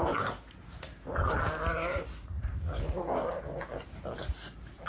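Boston Terrier making odd growling play noises in several short bouts.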